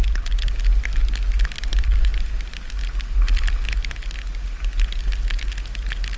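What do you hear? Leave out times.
Skis sliding and carving over snow, a steady crackling hiss from the edges, with low wind rumble buffeting the camera microphone.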